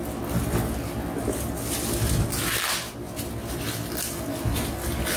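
Rustling and crinkling of the plastic-wrapped firework box and carton packaging as it is handled, louder twice: about two and a half seconds in and near the end.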